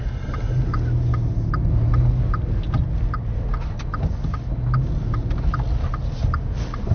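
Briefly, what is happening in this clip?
Motorhome engine and road noise heard inside the cab.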